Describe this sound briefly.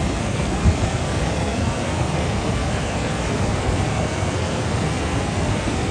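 Waterfall: a steady, dense rush of falling water.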